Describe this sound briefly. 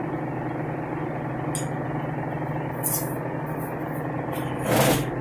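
Steady machine hum of a PlayStation 3 running with a DVD just loaded into its disc drive, with a few scattered clicks.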